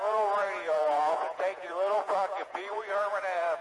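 Speech only: a man talking angrily over CB radio.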